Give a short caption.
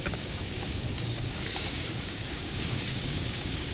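Beef cubes and marrow bones sizzling in oil in a nonstick frying pan, with a few light taps of the silicone spatula against the pan.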